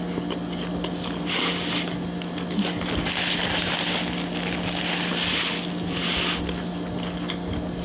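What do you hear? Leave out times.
Close-up chewing and mouth sounds of someone eating loaded cheese fries, with a few small clicks.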